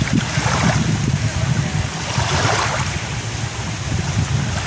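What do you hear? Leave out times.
Small waves lapping and washing over a shallow shoreline.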